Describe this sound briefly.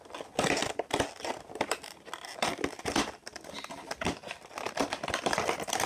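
A cardboard model box being opened by hand.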